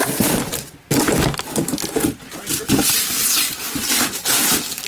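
Shrink-wrapped trading-card hobby boxes being handled out of a cardboard shipping case: irregular rustling, crinkling and scraping of cardboard and plastic wrap, with a few knocks as boxes are set down.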